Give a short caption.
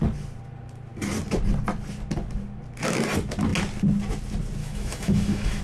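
Handling and opening of a shrink-wrapped cardboard box, with scattered taps and rustles.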